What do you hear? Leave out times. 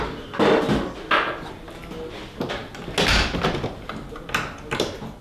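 Scattered knocks and clicks.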